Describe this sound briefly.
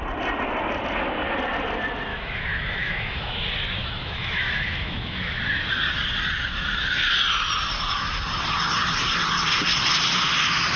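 Fighter jet engines running at high power, a loud steady rush of jet noise from Dassault Mirage 2000 fighters taking off.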